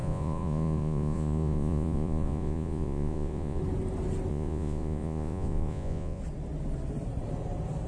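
Engine and road noise of a moving vehicle heard from inside its cab: a steady low rumble, with the engine note slowly rising in pitch twice.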